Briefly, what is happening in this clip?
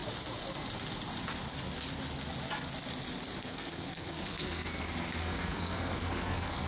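Ham, meat and buns sizzling on a hot flat-top steel griddle, a steady frying hiss. A few light clicks and a low steady hum run underneath.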